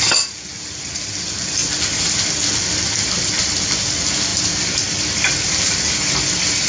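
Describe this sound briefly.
Pigeon breasts, sliced mushrooms and chopped onion sizzling steadily in hot oil in a frying pan.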